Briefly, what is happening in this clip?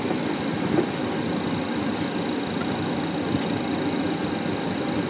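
Flight-deck noise of a Boeing 737-800 rolling out and taxiing after landing: a steady rumble of its CFM56 engines at idle and the airflow, slowly growing quieter. A few short, sharp clicks come through in the first two-thirds.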